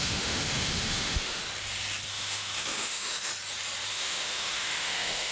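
Ryobi 1700 PSI electric pressure washer's jet spraying a car's alloy wheel and the wet driveway: a steady, loud hiss. A steady low hum joins about one and a half seconds in.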